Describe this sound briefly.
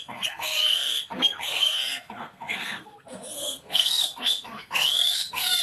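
Piglet squealing: a long run of loud, high-pitched screams, one after another with only brief breaks. It is the distress of a piglet held up by its hind legs while being castrated.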